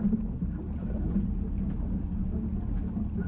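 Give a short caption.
Jeep Cherokee Trailhawk's engine running at low revs as it crawls down a rutted rocky trail, a steady low hum, with wind rumbling on the microphone.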